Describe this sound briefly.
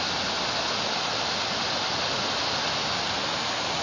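Small river waterfall cascading over rock ledges into a pool: steady rushing water.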